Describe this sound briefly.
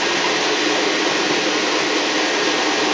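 Running noise of a Class 158-derived diesel multiple-unit railcar on the move, heard from on board.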